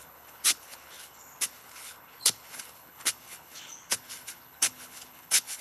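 Flat-bladed spade being driven down into lawn soil, about eight short sharp chops roughly one a second, cutting the edge of a hole.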